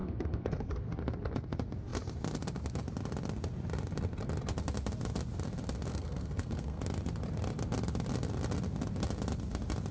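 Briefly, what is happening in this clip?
Large aerial fireworks display: shells exploding in a dense, nearly continuous barrage of bangs.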